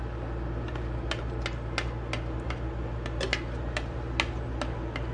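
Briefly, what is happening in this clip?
Light, irregular clicks and taps of a plastic blender jar against a stainless steel bowl as thick blended caper sauce is tipped out of it, over a steady low hum.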